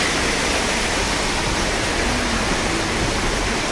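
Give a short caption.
Steady rush of a mountain stream and waterfall: an even hiss that holds at one level without breaks.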